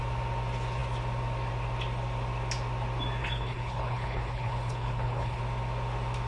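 Steady low hum and whir of a Breville Smart Oven Air's convection fan, running with an unusual noise that the owner says started out of the blue. A few faint clicks over it.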